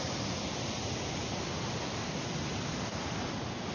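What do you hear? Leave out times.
Flood water from a karst spring pouring out of a rock opening and cascading down a rocky torrent bed: a loud, steady rush of white water.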